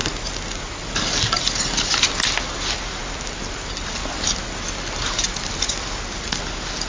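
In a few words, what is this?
kindling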